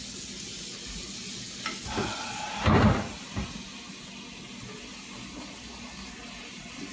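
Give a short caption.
Food sizzling steadily in a round lidded electric griddle.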